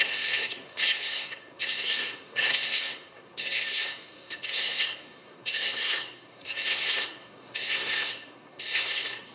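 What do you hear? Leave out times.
Hand thread chaser (16 TPI) cutting male threads in wood spinning on a lathe.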